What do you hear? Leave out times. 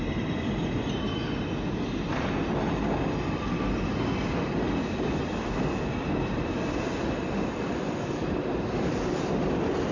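Bombardier R142 subway train pulling into the station and braking: steady rumble of steel wheels on rail.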